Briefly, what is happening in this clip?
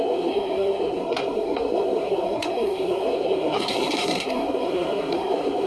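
Propane burner running steadily under a full stockpot of clams and mussels.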